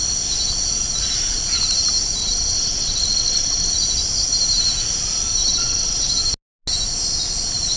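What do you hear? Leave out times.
Night insect chorus: a dense, steady, high-pitched pulsing trill from many insects, with faint scattered ticks and rustles.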